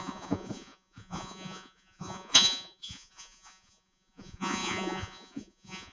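Puppy growling in short rough bursts, about seven times, in frustrated play with a beef bone it can't get hold of. A single sharp click about two seconds in.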